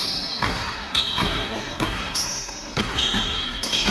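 Basketball dribbled on a hardwood gym floor, bouncing about every half second, with several short high-pitched squeaks of sneakers on the court.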